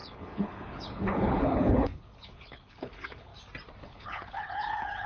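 A rooster crowing once, one long call from about four seconds in, over footsteps on a concrete path. About half a second in, a loud rush of noise lasts for about a second.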